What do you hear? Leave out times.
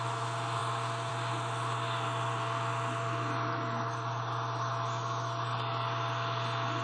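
Metal lathe running at a steady speed while its cutting tool takes a cut on a spinning round bar: a steady motor hum and whir with one constant tone, unchanging throughout.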